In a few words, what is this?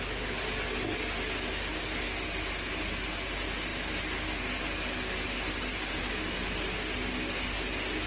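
background noise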